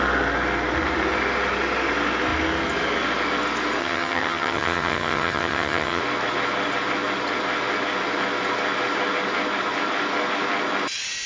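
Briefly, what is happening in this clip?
Electric stand mixer running at high speed, its wire whisk beating eggs and sugar in a steel bowl: a steady, dense motor whir.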